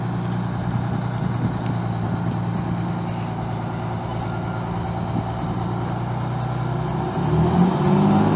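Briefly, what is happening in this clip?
Detroit Diesel 6V92TA two-stroke V6 diesel of a 1989 Pierce Arrow fire truck running.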